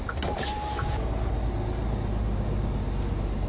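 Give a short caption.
Cargo truck's diesel engine idling with a steady low rumble, heard from inside the cab.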